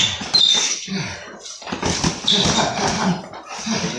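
Boxing sparring on a gym floor: sneakers squeak on the floor and gloves land with sharp smacks several times, with brief bits of voice between them.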